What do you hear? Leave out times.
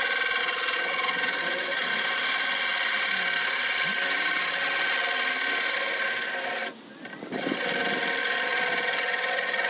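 DeWalt cordless drill turning a hole cutter slowly through aquarium glass, which is kept wet by running water: a steady, high-pitched grinding whine.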